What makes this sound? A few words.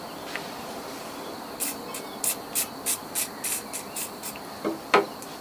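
spray can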